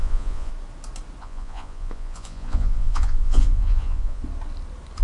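Computer keyboard keys tapped in scattered single clicks, with a low rumble that swells about three seconds in.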